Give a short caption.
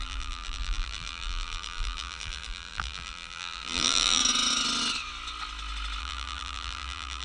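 Off-road dirt bike engine revving up and down as it is ridden along a rough forest trail, heard close from the bike's camera mount, with a heavy low rumble from the bumpy ride.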